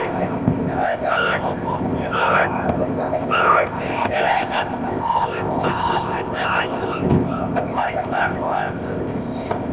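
Several voices calling and shouting over one another on a soccer field, players and sideline onlookers, over open-air field noise.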